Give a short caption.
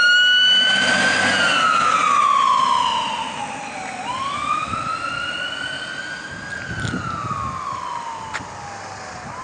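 Emergency vehicle siren wailing on a red fire-department pickup truck responding with lights and siren.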